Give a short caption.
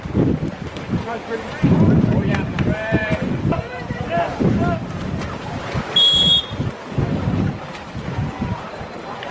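Three short referee whistle blasts.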